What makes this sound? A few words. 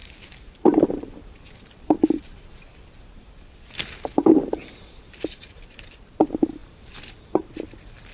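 berries in bucket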